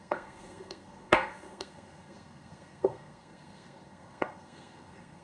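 A pizza-cutter wheel knocking and scraping on a wooden cutting board as it cuts a sheet of stiff dough into diamond pieces. There are several sharp taps at irregular intervals, the loudest about one and a half seconds in.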